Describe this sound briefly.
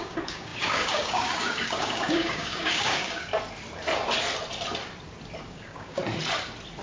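A string mop being rinsed in a bucket of water.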